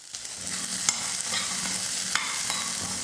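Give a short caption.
Black chickpeas sizzle faintly in a little hot oil in a kadai.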